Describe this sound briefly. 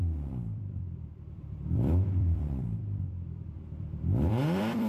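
Exocet kit car's engine revved through twin Yoshimura mufflers.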